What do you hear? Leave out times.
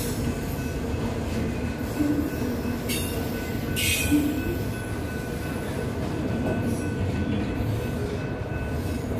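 Freight cars of a manifest train rolling past at track speed, a continuous rumble of wheels on rail broken several times by short, high-pitched wheel squeals.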